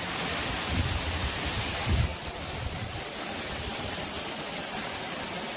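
Tall waterfall's water falling as a curtain of spray and splashing onto rock close by: a steady rushing hiss, a little louder for the first two seconds.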